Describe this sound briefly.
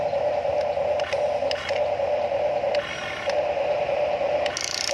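Huina RC excavator's electric motors and gearboxes working, a steady mid-pitched whine that drops out briefly now and then. Three short grinding, ratchety gear bursts come on top of it.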